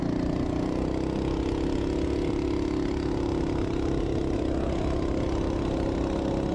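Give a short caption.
Coleman CT200U minibike's 196cc single-cylinder four-stroke engine, fitted with a header pipe, at full throttle under way.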